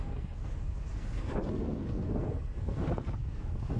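Wind buffeting a camera microphone during a fast mountain-bike run down a dual slalom track: a loud, heavy low rumble with gusty hiss, right after the start.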